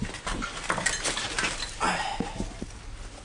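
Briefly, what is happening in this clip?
A pickup's rear wheel and tire being taken off by hand in a shop: a run of short, noisy bursts and clunks as the lug nuts are worked loose and the heavy tire is pulled from the hub, over a steady low hum.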